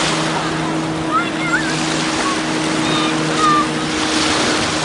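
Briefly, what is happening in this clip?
Small choppy waves washing onto a lake beach, swelling and fading, with wind on the microphone.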